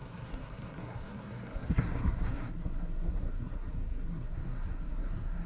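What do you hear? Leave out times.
A vehicle engine running with a steady low hum.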